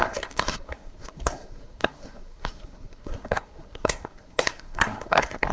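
Plastic spout pouch of sauce crinkling and crackling with sharp clicks as its stubborn cap is twisted and worked at, the pouch refusing to open.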